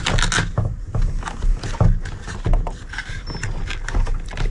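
Handling noise from a panel with connectors and an antenna being fitted onto a controller's flight case: a quick cluster of sharp clicks and knocks in the first half-second, then scattered lighter taps and rubbing.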